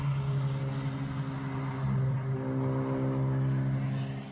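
Race car engine running hard on track, a loud, fairly steady note that swells about one and a half seconds in and fades near the end as the car passes.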